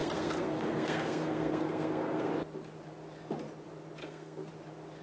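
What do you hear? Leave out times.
Light clicks of poker chips and playing cards being handled at a card table, over a steady low hum.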